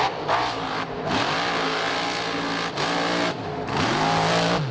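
Big-engined mud truck revving hard through a mud pit, its pitch climbing and dropping several times as the throttle is worked.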